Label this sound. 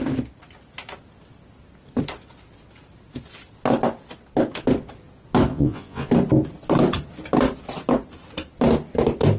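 bucket lid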